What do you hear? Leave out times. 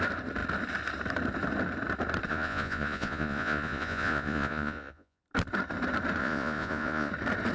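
Steady rushing of a snowboard sliding over snow, with wind on a camera mounted on the board's nose.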